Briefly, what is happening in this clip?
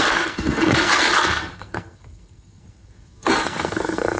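Rubber balloons being handled and squeezed while glitter and sequin confetti pour out of them onto slime in a glass bowl.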